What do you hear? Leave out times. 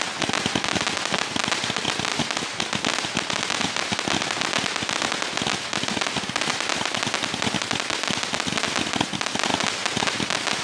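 Multi-shot aerial fireworks cake firing from the ground: a continuous, rapid run of launch pops, bursts and crackling from glittering stars overhead.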